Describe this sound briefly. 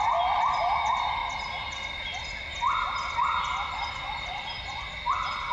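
Northern grey gibbons singing.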